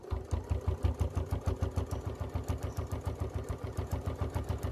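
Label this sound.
sewing machine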